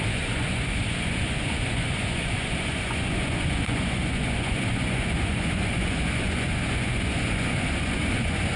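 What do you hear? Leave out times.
Granite Falls' heavy white water pouring over granite into the sea, a steady rushing roar.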